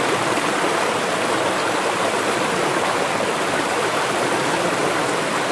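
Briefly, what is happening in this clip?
Mountain stream water running steadily over a small rock cascade into a shallow pool.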